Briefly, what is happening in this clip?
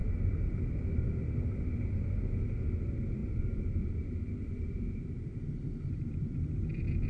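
Aston Martin V12 Vantage's V12 engine running hard at speed, with tyre and road noise, heard from inside the cabin as a loud, steady low drone.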